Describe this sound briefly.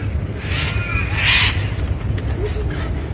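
Wild birds calling.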